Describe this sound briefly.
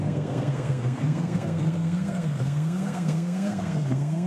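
Turbocharged Toyota AE86 twin-cam engine revving hard and rising and falling over and over as the car drifts.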